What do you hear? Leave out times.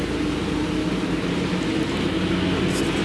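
Claas Jaguar 970 forage harvester with an Orbis 750 maize header chopping maize and blowing it into a trailer, together with the engines of Case IH tractors pulling silage trailers alongside. The engines and chopper run as one steady, loud drone.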